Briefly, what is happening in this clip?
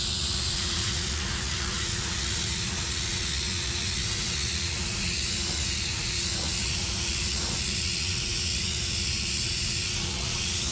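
Steam cleaner lance blasting hot steam onto a stone garden ornament: a continuous loud hiss over a steady low drone and hum from the running machine.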